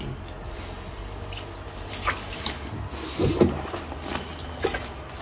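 A young puppy in a bathtub gives one short whimper about two-thirds of the way in; otherwise only a few faint clicks.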